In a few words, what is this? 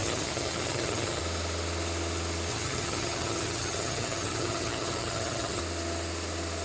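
sawmill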